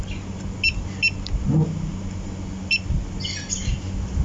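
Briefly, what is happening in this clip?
Topcon GTS-239N total station's keypad beeping: about eight short, high, identical beeps at irregular intervals, with faint bird chirps.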